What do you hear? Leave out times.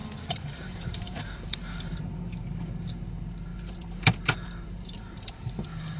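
A car engine running at low speed, heard as a steady low hum inside the cabin while the car creeps forward. Several sharp metallic clicks and jingles sound over it.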